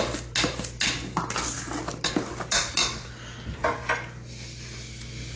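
Metal spoon stirring thick chocolate cake batter in a stainless steel mixing bowl, clinking against the bowl's sides. The clinks come irregularly for about three seconds, then only a few more.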